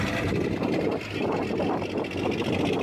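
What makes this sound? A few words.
car engine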